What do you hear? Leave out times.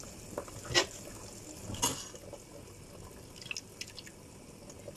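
Fish soup boiling in a large stainless-steel pot.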